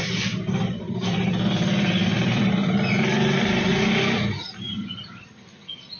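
A 2012 Toyota Corolla's starter motor cranking the engine for about four and a half seconds with a fast, even pulsing, then stopping abruptly; the engine does not catch.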